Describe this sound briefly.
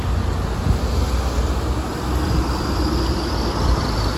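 Road traffic passing through an intersection: a steady low rumble of car engines and tyres that builds gently toward the latter half.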